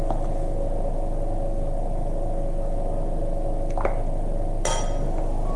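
A metal ladle clinks against a steel pot and bowl as soup is ladled out: three light clinks, the sharpest about four and a half seconds in with a short ring. A steady hum runs underneath.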